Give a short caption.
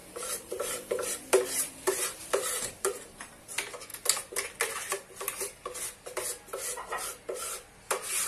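Spoon scraping and tapping against a blender jug and mixing bowl while cake batter is scraped out of the jug.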